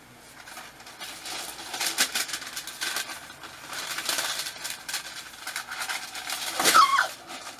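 Rustling and light clatter of hands preparing food at a kitchen counter, with many small clicks. About six and a half seconds in there is a short pitched sound that rises and falls.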